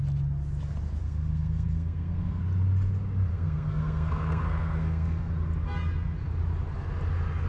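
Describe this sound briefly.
Intermittent metallic clicks and clinks of hand tools and pliers working wires into a breaker panel, with a few sharper clicks.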